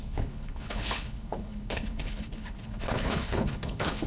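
A folded paper poster being handled and unfolded: intermittent rustling and crinkling of paper, with a few light clicks, busier near the end.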